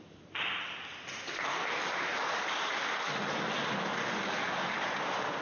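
Audience applauding, starting suddenly about half a second in and building to steady, loud clapping.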